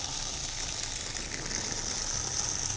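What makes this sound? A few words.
hiss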